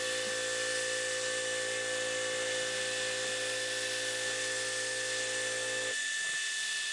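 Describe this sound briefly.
CNC milling machine's spindle running while a three-flute carbide quarter-inch end mill profiles an aluminium plate.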